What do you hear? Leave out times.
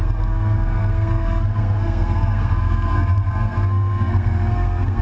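Race car engine heard from inside the open cockpit at full throttle, its pitch climbing repeatedly as it pulls through the rev range.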